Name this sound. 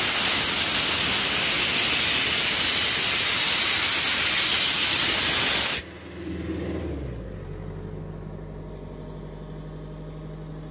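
air compressor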